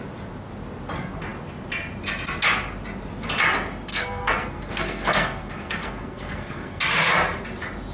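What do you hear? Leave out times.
Short metallic clinks and scrapes as a steel angle gusset plate is bolted to a CNC router's steel leg and a bolt is turned with an Allen key.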